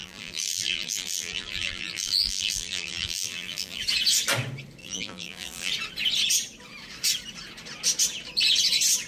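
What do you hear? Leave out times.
Baby chicks peeping continuously: many short, high cheeps overlapping one another.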